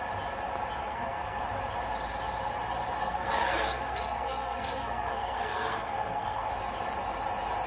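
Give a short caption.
Distant LMS Fowler 4F steam locomotive pulling away slowly, heard as a steady background hiss and low rumble with a few slow, spaced bursts of exhaust steam.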